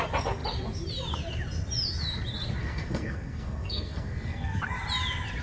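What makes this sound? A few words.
birds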